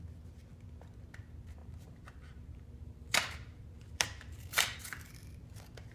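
Plastic toy packaging being handled and pulled open: a few faint ticks, then three sharp crackles about half a second apart around the middle.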